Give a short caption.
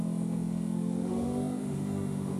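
Aprilia RS660's parallel-twin engine through a Mivv Delta Race exhaust, pulling through the gears in city riding.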